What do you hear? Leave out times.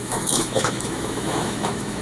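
Light knocks and rustles as a kitten bats and grabs a pencil on a wooden tabletop and a fabric bag.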